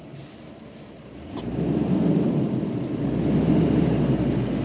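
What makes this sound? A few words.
vehicle engine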